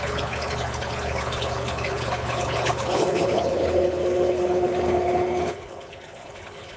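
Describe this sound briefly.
Backup submersible sump pump running in the sump well, with water splashing and gurgling.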